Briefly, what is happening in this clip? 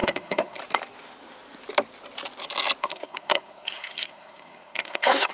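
Light clicks and knocks of plastic dry verge units being handled and fitted.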